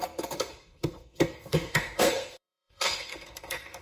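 Metallic clicks and knocks from a hand tool and fittings being worked against a steel square electrical box: a run of irregular sharp hits with short pauses.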